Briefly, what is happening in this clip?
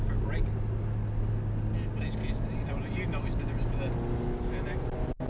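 Ford Fiesta ST's turbocharged four-cylinder engine heard from inside the cabin, pulling hard through the gears: its pitch climbs, drops back at each shift and climbs again, several times.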